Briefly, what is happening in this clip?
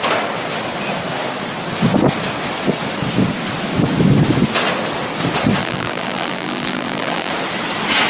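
Heavy thunderstorm rain pouring down, a steady hiss, with a few sharp short knocks scattered through it.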